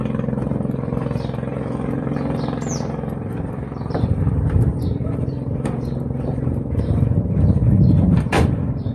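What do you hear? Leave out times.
Pump boat engine droning at a steady pitch.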